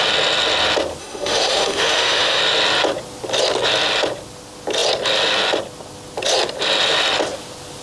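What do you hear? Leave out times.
A rotary telephone dial is pulled round and whirs back with its clicks for several digits in a row.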